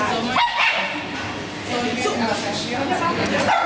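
A dog barking and whining, with people talking over it.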